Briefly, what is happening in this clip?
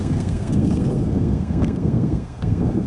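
A horse cantering through shallow water.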